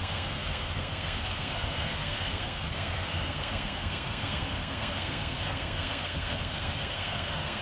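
Boat running at speed on open water: a steady rush of wind and water over a low engine rumble.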